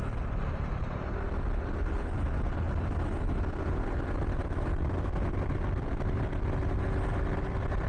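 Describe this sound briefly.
Riding a scooter: a loud, steady rush of wind on the microphone with engine and road noise beneath it, and faint engine tones drifting in and out.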